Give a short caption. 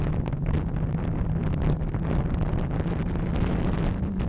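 Wind buffeting the microphone of a camera riding in a moving road vehicle, over the vehicle's steady low engine hum.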